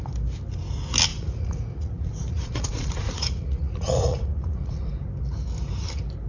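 Danco fillet knife slicing through a yellowtail snapper on a plastic cutting board, a few short scraping strokes as the blade works along the backbone and through the skin.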